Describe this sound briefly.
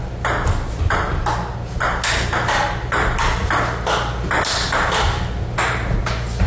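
Table tennis rally.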